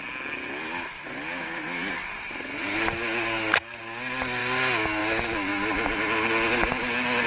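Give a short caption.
Dirt bike engine heard from the rider's helmet, revving up through the gears and backing off again and again as it races over rough ground, with wind rushing over the microphone and a few sharp knocks from the bumps.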